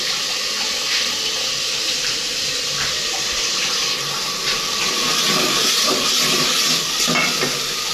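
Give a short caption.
Food frying in oil in a metal pot, sizzling steadily, while a metal spoon stirs and scrapes against the pot in three spells of quick clinks and scrapes.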